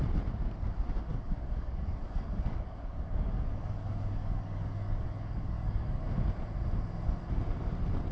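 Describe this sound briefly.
Motorcycle riding at road speed, its engine hum nearly buried under a loud, steady rumble of wind buffeting the microphone.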